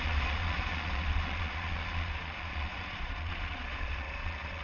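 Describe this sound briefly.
Wind rushing over the microphone of a camera on a moving 2009 Kawasaki KLR 650 dual-sport motorcycle, with its single-cylinder engine and tyres running steadily underneath at road speed.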